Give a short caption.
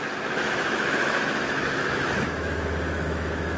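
Engine of an off-road vehicle running under load as it drives up a rough gravel mountain track, heard from inside the cab. The engine note changes several times as the throttle and gearing shift.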